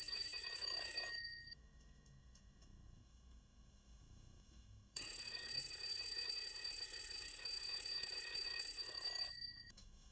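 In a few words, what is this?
alarm clock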